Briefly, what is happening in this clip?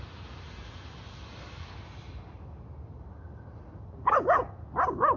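Doberman puppy barking.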